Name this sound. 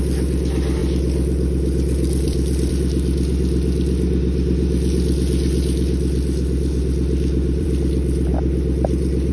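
hum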